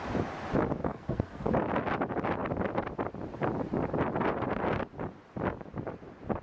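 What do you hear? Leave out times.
Wind buffeting the microphone in uneven gusts over the steady rush of a waterfall cascading over rocks.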